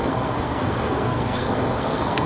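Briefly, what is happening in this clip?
Outdoor woodland ambience: a steady low rumble of background noise.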